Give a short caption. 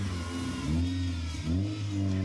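Vauxhall Corsa's engine revving hard again and again, the pitch rising and falling in repeated surges, as it strains under load pulling on a tow strap.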